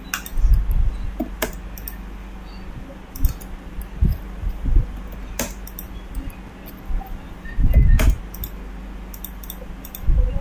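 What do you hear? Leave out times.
Computer mouse clicks and keyboard typing, irregular and scattered throughout.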